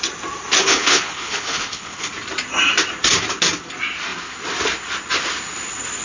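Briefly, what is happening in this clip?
Scattered clicks and knocks of camping gear being handled: a small metal-legged folding table being unfolded and set down, and a gear bag being moved, over a steady high hiss.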